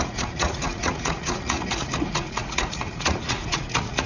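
Chef's knife chopping green onions on a bamboo cutting board: quick, even knocks of the blade striking the wood, about six a second.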